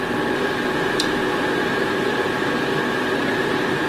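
Steady background hum and hiss of show ambience, with faint steady tones and a brief high click a little over a second in.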